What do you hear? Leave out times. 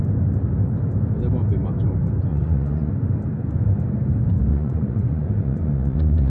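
Car cabin noise while driving: a steady low road and engine rumble.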